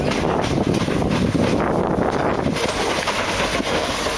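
Renfe Cercanías electric commuter train passing at speed, a steady rolling rush of wheels on rail with a run of clacks from the rail joints.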